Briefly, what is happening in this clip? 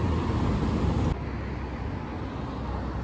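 Steady background rumble and hiss with no single clear source.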